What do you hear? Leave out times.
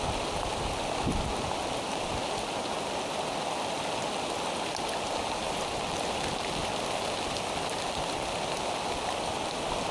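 Steady rain falling on the eagle nest and its microphone, an even hiss throughout. A few soft knocks stand out.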